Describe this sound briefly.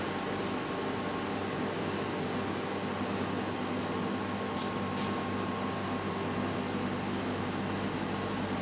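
Steady mechanical hum of workshop machinery or ventilation running.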